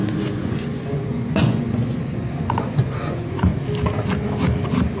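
Chef's knife chopping onion on a cutting board, short knocks at about three strokes a second through the second half. A single sharp knock about a second in.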